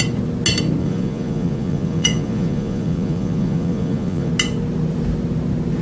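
Long metal tongs clinking lightly against a ceramic plate as garnish vegetables are set down, five short clinks spread over several seconds.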